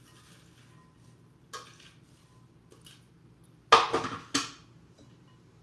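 Hard plastic and glass kitchenware knocking as the food processor's work bowl is emptied into a glass mixing bowl and set back on its base: a light knock about two seconds in, then two loud knocks half a second apart near four seconds.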